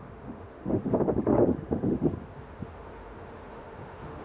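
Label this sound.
wind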